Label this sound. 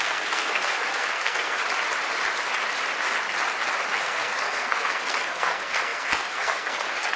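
crowd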